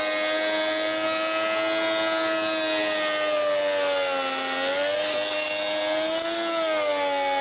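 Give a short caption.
DeWalt benchtop thickness planer running with a loud, steady whine.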